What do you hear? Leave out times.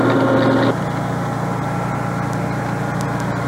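HO-scale model diesel locomotive running, a steady engine-like drone over a low hum.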